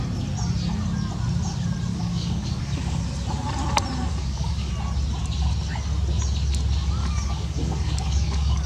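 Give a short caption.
Small birds chirping on and off in short, high calls over a steady low rumble.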